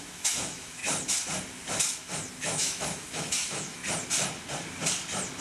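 Pt47 steam locomotive pulling away, its exhaust chuffing from the chimney in sharp hissing beats that come faster and faster, reaching about three a second.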